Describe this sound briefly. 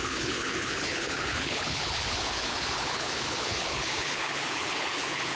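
Running, splashing water from a pool's water slides and water features.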